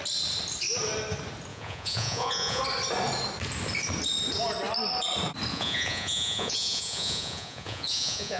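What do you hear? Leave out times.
A basketball bouncing and knocking on a hardwood gym floor during play, with repeated short high squeaks and players' voices calling out, echoing in a large hall.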